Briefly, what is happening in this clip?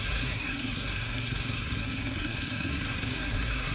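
Single-cylinder four-stroke ATV engine running steadily at a low, even pace while the quad crawls over a rough, rocky trail.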